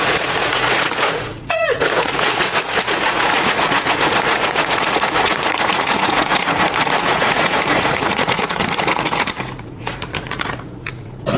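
Dry stuffing-mix bread cubes poured from the bag into a plastic-lined slow cooker: a dense stream of tiny clicks and patters for about nine seconds, with a short break about one and a half seconds in, then a few last scattered crumbs.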